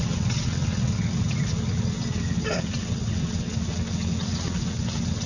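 Insects droning steadily at a high pitch over a low, steady rumble. A brief faint sound comes about two and a half seconds in.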